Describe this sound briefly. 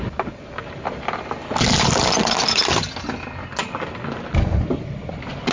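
A car tyre crushing a series of small objects (a plastic dessert cup, a bundle of wooden toothpicks, aluminium drink cans), heard as several separate bursts of cracking and crunching.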